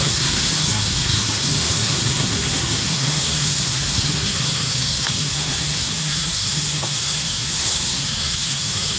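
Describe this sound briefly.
Steady outdoor background noise: an even hiss over a low rumble.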